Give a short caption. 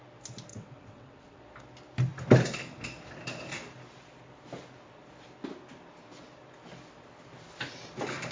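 Scattered clicks, taps and rustles of hands handling small repair tools and a smartphone on a silicone repair mat, over a faint low steady hum.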